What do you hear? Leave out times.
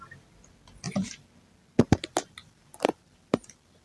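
Domestic turkeys pecking at sprouted wheat grass in a plastic crate.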